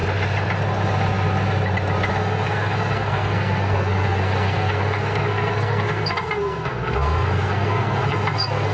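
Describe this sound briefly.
Caterpillar D5K2 bulldozer's four-cylinder diesel engine running steadily under load while pushing dirt.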